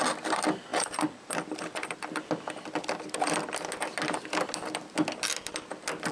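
Bathroom doorknob's privacy lock being worked from outside with a thin tool, metal clicking and rattling in quick, irregular clicks as the knob is jiggled.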